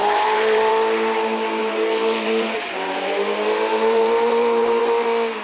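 BMW engine held at high revs during a smoky burnout, the rear tyres spinning and screeching on the tarmac. The revs dip briefly about two and a half seconds in, then drop near the end.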